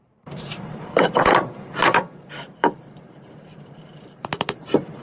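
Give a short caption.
Rough walnut boards handled on a wooden workbench: a series of sharp wooden knocks as they are set down, with rubbing and scraping between them.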